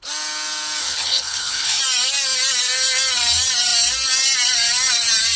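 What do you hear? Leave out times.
Small cordless grinder running against the plastic radiator grille frame, its pitch wavering up and down as it bites into the plastic.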